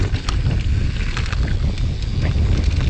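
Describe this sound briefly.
Mountain bike descending a bike-park trail: wind buffeting the action-camera microphone, with tyres rolling over dirt and wooden boardwalk planks and the bike rattling over bumps.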